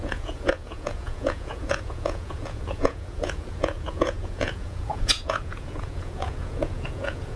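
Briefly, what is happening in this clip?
Close-miked chewing of uncooked basmati rice: a rapid, continuous run of dry, sharp crunches and cracks as the hard grains break between the teeth.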